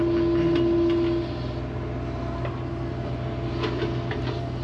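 John Deere 50G compact excavator's diesel engine running steadily, heard from inside the cab. The hydraulics give a steady whine under load that eases off about one and a half seconds in, with a few light knocks as the bucket digs into the soil.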